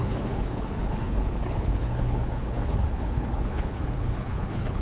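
Steady low rumble of city street traffic, with a faint steady hum above it and no sudden sounds.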